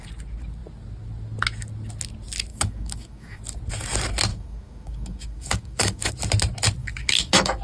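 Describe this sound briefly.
Clear plastic shrink wrap being picked at, torn and crinkled off a stack of cork trivets. Scattered small clicks and rustles come first.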